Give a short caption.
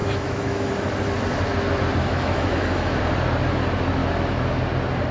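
Narrow-gauge ZDM3 diesel-hydraulic locomotive's engine running as the train moves along the platform, a steady drone that grows louder as the locomotive comes close.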